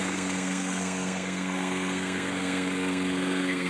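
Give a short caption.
Walk-behind rotary lawn mower's small engine running steadily at cutting speed as it is pushed across grass.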